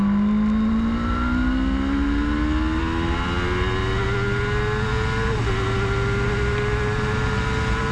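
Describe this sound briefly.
Kawasaki ZX-10R's inline-four engine heard onboard at speed.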